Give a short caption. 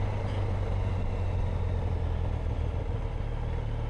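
Honda VFR1200X Crosstourer's V4 engine running on the move, its pitch rising several times as it pulls through the gears.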